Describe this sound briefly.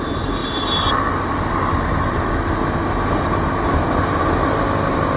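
Motorcycle running steadily at about 80 km/h cruising speed, its engine and the rush of wind and road heard from a camera mounted on the bike.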